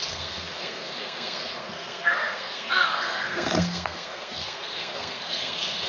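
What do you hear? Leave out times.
Outdoor garden ambience: birds calling and chirping on and off over a steady background hiss.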